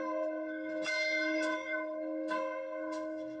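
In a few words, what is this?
church bell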